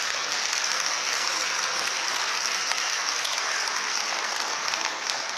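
Audience clapping, loud and steady: a dense applause that holds without a break.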